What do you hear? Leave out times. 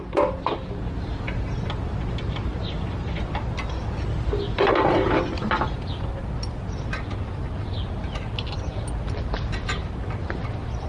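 Metal clicks and knocks from a panoramic X-ray machine's mechanism being dismantled by hand.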